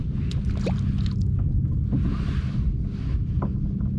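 Small boat's engine running steadily at a low idle, with a few light knocks and a brief rush of hiss about halfway through.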